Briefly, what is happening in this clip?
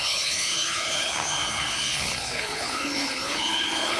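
Radio-controlled model helicopter's engine and rotor whining in aerobatic flight, the pitch rising and falling again and again as the power and head speed change through the manoeuvres.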